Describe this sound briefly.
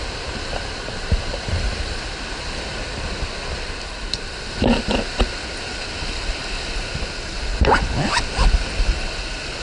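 Shallow river riffle rushing steadily. Close handling knocks and clicks from the tackle.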